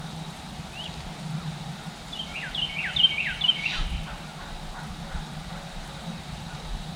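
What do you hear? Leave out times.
A distant songbird singing three phrases of quick, repeated down-slurred whistled notes, heard faintly over a steady low hum.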